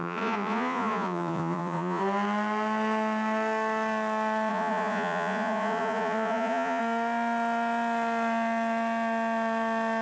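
Honda CBR600 inline-four sport bike engine revved up and down twice, then held at high, nearly steady revs as the rear tyre spins in a smoking burnout.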